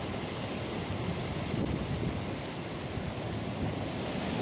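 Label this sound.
ocean waves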